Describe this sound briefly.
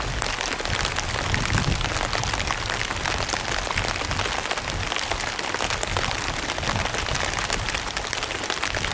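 Steady patter of light rain with scattered sharp drop ticks and some low rumble.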